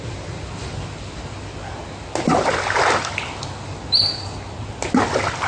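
Two hand-thrown balls of fishing groundbait splashing into a pond, about two and a half seconds apart, each a sharp hit on the water with a short splash after it.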